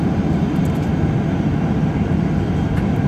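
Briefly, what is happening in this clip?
Boeing 737-800's CFM56-7B jet engines idling, heard from inside the cabin as a steady low hum.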